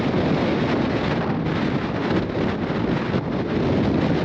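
Strong, gusty wind ahead of a hurricane blowing across the microphone: a loud, steady rush of wind noise, heaviest in the low range.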